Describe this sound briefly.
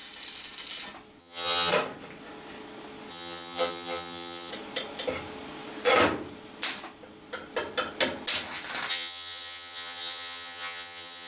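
Stick arc welding on steel plate.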